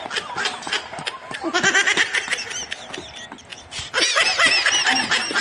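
High-pitched, rapid laughter in repeated bursts, loudest about one and a half seconds in and again from about four seconds in.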